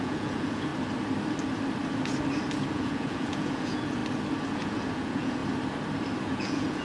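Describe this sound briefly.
Small electric desk fan running steadily: a low motor hum under an even whoosh of air, with a few faint short ticks.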